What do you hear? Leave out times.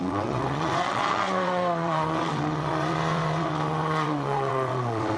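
Súper TC2000 race car's engine, heard from inside the cockpit: a few short cranking bursts.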